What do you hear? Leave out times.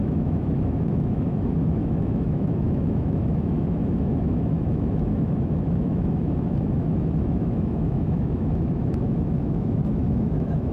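Steady rumble of a jet airliner's engines and rushing air heard inside the passenger cabin as it climbs out after takeoff, even and unchanging, with a faint steady hum beneath.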